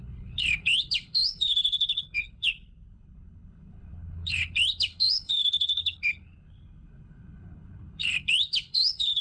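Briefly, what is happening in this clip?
Orange-headed thrush singing loudly, in repeated bursts of quick, varied whistled phrases with short pauses between them, and higher, thinner notes in the later bursts.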